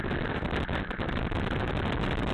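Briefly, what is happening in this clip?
Heavy, steady rush of wind and engine noise from a motorcycle on the move.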